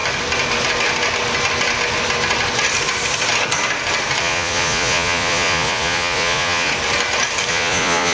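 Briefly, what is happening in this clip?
Power hammer running.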